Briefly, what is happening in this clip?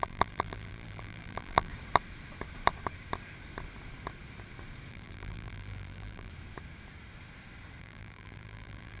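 Steady road and wind noise from a moving motorbike taxi in city traffic, with no clear engine note.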